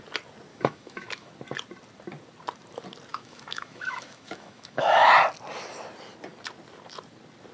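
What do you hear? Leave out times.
People eating rice and curry with their hands: close-up chewing and lip-smacking, heard as many small irregular mouth clicks.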